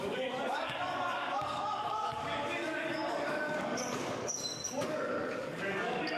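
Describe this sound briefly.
Live basketball game sound in a large gym: the ball bouncing on the wooden court, short high sneaker squeaks, and players' voices calling out in the hall.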